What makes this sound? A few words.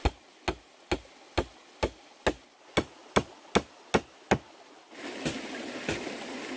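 tool strikes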